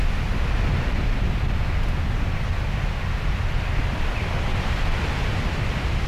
Fishermans Village, Dio-Olympos - Fishermans Village 28th of October
Sunny but wildy day.